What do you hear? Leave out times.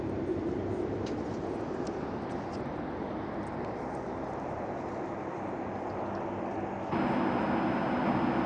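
Steady cabin noise of a Boeing 757 airliner in cruise flight: engine and airflow noise inside the passenger cabin.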